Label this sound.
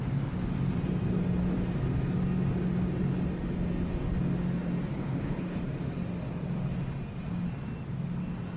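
boat engine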